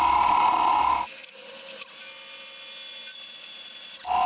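Grizzly G0704 benchtop CNC mill running, its spindle turning a 2-inch carbide face mill at an aluminium block. A steady machine drone gives way about a second in to a high-pitched whine of several steady tones. The drone returns abruptly near the end.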